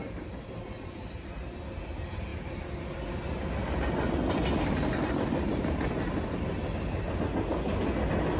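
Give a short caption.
Freight cars of a long mixed freight train rolling past.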